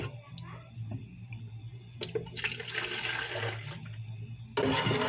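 Thick champurrado being stirred in a metal pot with a plastic spoon: the liquid swishes and sloshes in a few bursts, and a low steady hum runs underneath.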